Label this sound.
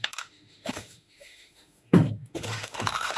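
plastic tableware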